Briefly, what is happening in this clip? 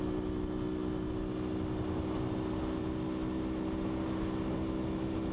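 Keller Crono 110 scooter's small single-cylinder four-stroke engine running hard while riding along a road.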